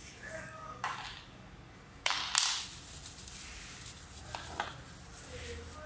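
Bubble wrap crinkling and crackling as it is handled, with a loud burst of sharp crinkles about two and a half seconds in and a few smaller ones before and after.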